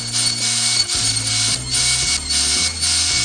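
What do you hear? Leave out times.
HiKOKI cordless plunge router running at speed, its bit cutting dovetails in a wooden board as it is guided through the slots of a dovetail jig's template. It gives a steady high whine with a rasping cut that dips briefly several times as the bit moves from slot to slot.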